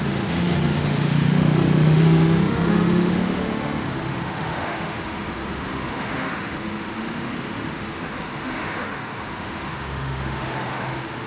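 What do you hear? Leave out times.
Street traffic.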